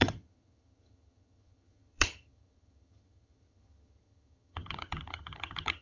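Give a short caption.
Typing on a CM64 60% hot-swap mechanical keyboard fitted with Gateron Yellow linear switches and PBT cherry-profile keycaps.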